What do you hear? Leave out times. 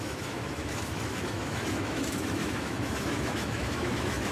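Freight train's tank cars rolling past close by: a steady rumble of steel wheels on the rails.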